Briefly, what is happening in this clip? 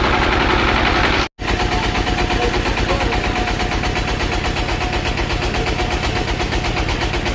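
Engine of a wooden passenger boat running steadily with a fast, even beat.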